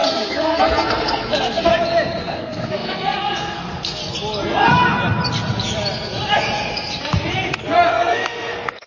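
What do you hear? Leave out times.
Live basketball game sound in a large gym hall: a ball bouncing on the hardwood floor, with players shouting and calling out.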